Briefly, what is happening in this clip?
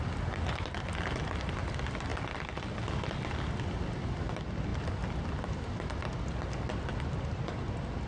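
Heavy typhoon rain falling in a forest: a steady hiss of rain with frequent sharp taps of large drops landing close by, clustered most thickly at a few moments.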